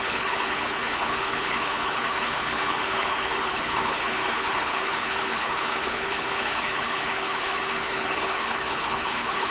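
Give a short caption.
BCS walk-behind tractor's gasoline engine running steadily at working speed, powering a Zanon 40-inch finish mower as it cuts grass.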